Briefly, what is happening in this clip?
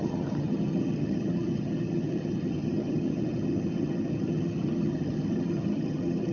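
Steady, even roar of a metal-melting furnace running at full fire.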